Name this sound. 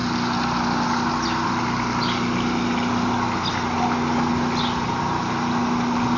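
machine hum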